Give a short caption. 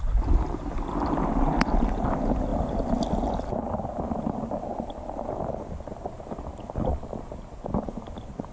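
Flowing stream water heard through an underwater camera housing: a muffled, steady rushing and gurgling over a low rumble, with scattered small clicks.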